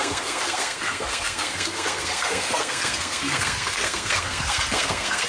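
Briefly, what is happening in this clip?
Boots splashing through standing water on a flooded coal-mine gangway floor, an irregular run of splashes as several people walk.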